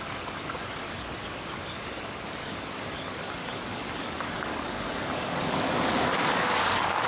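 Outdoor ambience: a faint steady hiss with a few short high chirps, then a rushing, crackly noise swells up over a few seconds and becomes loud near the end.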